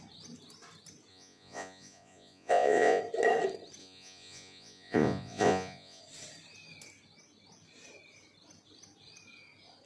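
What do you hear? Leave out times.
Birds chirping in the background.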